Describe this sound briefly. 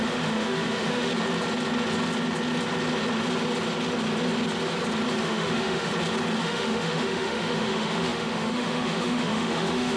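Colchester Student gear-head metal lathe running steadily with a constant gear whine, its tool taking a roughing cut along a thin aluminium spindle.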